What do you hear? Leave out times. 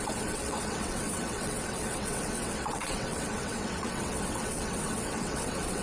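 Steady background hiss while a boiled-potato mixture is kneaded by hand in a steel bowl.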